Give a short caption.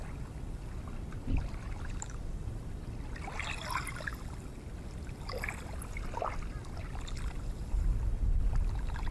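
Small ocean waves washing up a sandy beach, heard as a soft steady wash with a few fizzing, splashing surges.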